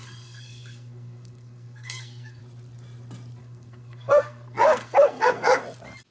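Belgian Malinois barking five times in quick succession about halfway through, over a steady low hum.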